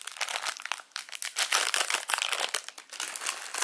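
Foil biscuit wrapper crinkling and crackling irregularly as it is opened and handled, with a brief pause about a second in.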